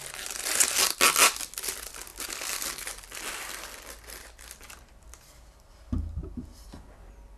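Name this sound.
plastic wrap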